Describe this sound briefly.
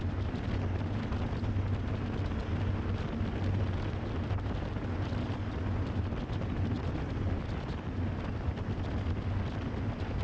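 22-foot Cheetah Wildcat deck boat with a Mercury Bravo sterndrive running steadily at high speed, around 55 to 60 mph, with a low engine drone under the rush of wind on the microphone and water along the hull.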